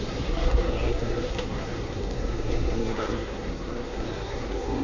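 Soft plops and light knocks as paneer cubes are dropped into thick tomato gravy in a metal kadhai, over a steady low hum.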